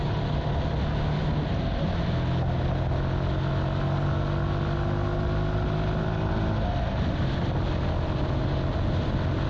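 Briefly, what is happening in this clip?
Archive Motor AM60's 125cc single-cylinder engine running under way, its note creeping up and stepping to a new pitch a few times as the rider changes speed. Steady wind rush over the camera microphone runs under it.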